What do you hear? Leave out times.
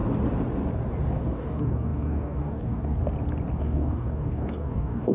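Handling sounds over a steady low outdoor rumble.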